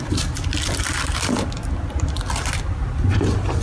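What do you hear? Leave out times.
Clear plastic packaging and tissue crinkling and rustling as they are handled, with several sharp knocks.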